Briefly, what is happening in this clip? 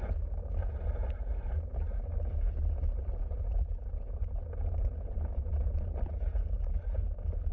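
Heavy wind rumble and buffeting on a handlebar-mounted camera on a cyclocross bike riding over bumpy grass and dirt, with many short knocks and rattles from the bike jolting over the ground.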